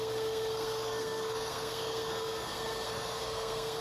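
Small air compressor running steadily, a constant hum with a hissing edge, pushing compressed air down a hose for breathing underwater.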